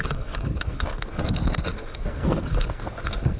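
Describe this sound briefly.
Mountain bike rattling over rough, wet singletrack at speed, with many sharp knocks and clicks from the frame and drivetrain over a continuous rumble of tyres and wind on the microphone.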